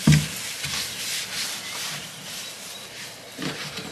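Paper towel rubbing over a black plastic water tank as it is wiped dry, with a dull knock from the tank a moment in.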